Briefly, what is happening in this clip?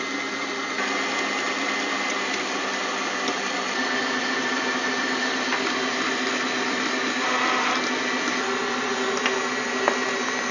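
Stand mixer motor running with a steady hum.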